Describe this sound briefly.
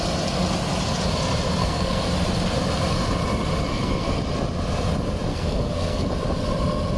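Kubota DC-93G crawler combine harvester running steadily while it cuts and threshes rice: a loud, even drone with a deep hum underneath.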